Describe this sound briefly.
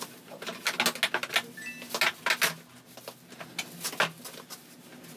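Plastic cowl panels of a Daelim Citi Best scooter being handled and fitted back onto the frame: irregular clicks, knocks and rattles of plastic against the bike.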